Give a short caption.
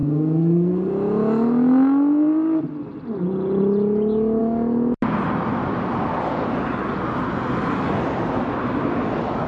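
Car engines revving and accelerating away one after another, their pitch climbing through the gears.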